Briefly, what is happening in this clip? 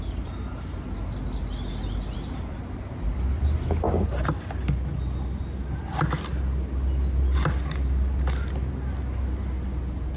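A large kitchen knife chopping red bell peppers on a wooden cutting board. The blade knocks sharply on the wood: a few spaced strokes first.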